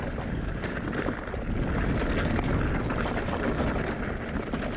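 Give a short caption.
A mountain bike riding fast down a rocky dirt trail: the tyres roll over dirt and loose rocks and the bike rattles, with many small knocks, over a steady low rumble of wind on the action camera's microphone.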